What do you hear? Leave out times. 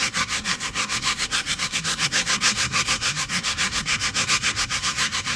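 Dry brine of maple sugar and salt being shaken out of a bowl onto fish fillets, the grains rasping in a rapid, even rhythm.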